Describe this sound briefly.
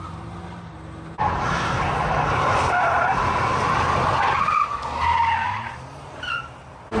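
Ford Focus's four-cylinder engine revving hard, its pitch rising and falling again and again as the car skids and spins its tyres with tyre squeal. The sound breaks off abruptly several times between takes.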